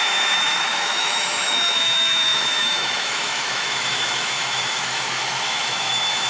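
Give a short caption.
Stand-mounted electric core drill running steadily while boring a hole in a concrete floor, its high motor whine creeping slightly upward in pitch.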